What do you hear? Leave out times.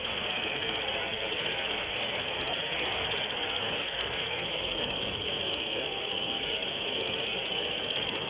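Steady running noise of factory machinery, a constant mix of hum and hiss with no clear rhythm.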